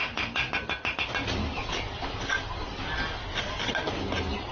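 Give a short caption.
Kitchenware clattering.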